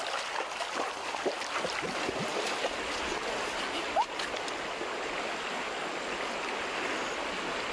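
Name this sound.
river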